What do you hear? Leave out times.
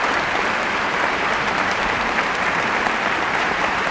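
Audience applauding.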